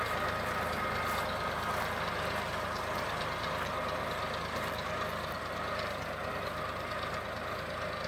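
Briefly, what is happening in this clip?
Small tractor's engine running steadily as it pulls a rotary harrow across the field, growing steadily fainter as it moves away.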